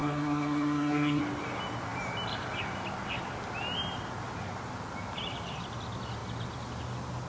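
Sparse short bird chirps over a low steady hum; a low held tone, louder than the rest, stops about one and a half seconds in.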